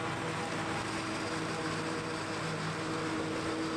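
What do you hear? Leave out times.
John Deere 4455 tractor's six-cylinder turbocharged diesel running steadily under load, pulling a John Deere 3975 forage harvester that is chopping standing corn and blowing it into the wagon.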